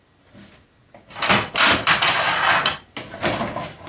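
Ceiling-mounted dust-collector swing arm and its corrugated plastic hose being grabbed and moved by hand: rattling and scraping with one sharp clunk about two seconds in, then a few lighter knocks near the end.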